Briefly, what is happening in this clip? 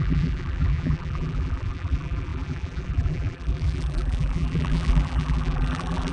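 Allis-Chalmers HD15A crawler's 7.0-litre six-cylinder diesel running at a steady idle, with wind buffeting the microphone.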